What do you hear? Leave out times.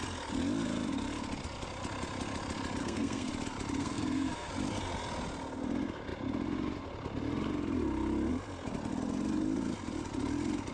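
Dirt bike engine running under constantly changing throttle, its note rising and falling again and again as the rider works the throttle on and off.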